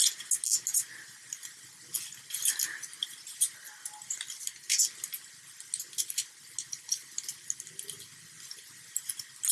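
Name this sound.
paper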